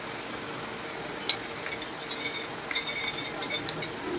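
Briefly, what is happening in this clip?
Metal fork clinking and scraping against a plate in scattered light taps, over a steady low background hum.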